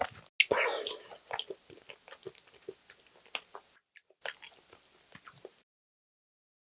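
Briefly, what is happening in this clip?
Close-miked eating sounds.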